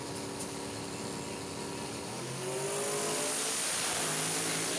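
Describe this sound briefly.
Two drag-racing cars' engines holding revs on the starting line.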